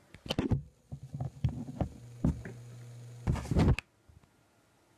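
Handling noise as a smartphone is held by its buttons and a USB cable plugged in: several sharp clicks and knocks, a faint low hum for about a second, then a loud rubbing scrape near four seconds in that cuts off suddenly.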